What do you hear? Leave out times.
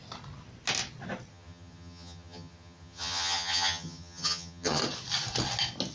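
Sliced champignon mushrooms being tipped and scraped out of a glass bowl into a plastic bowl of chopped vegetables. There are a couple of separate knocks.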